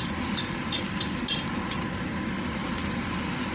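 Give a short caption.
Vegetables and mushrooms sizzling in a hot wok, with a spatula scraping and clinking against the pan as they are stir-fried.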